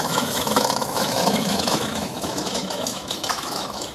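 Small children's bicycle with training wheels rolling over rough, cracked concrete, its wheels and frame rattling with a fast run of fine clicks that fades a little towards the end.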